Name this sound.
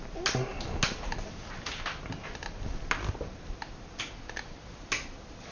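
mouse clicks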